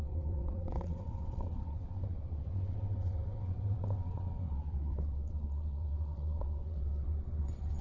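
Steady engine rumble and drone of a moving vehicle, with a few steady whining tones above it and occasional light clicks and rattles.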